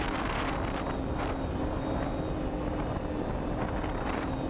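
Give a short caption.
TBS Discovery quadcopter's electric motors and propellers whining steadily, heard from the drone's onboard camera.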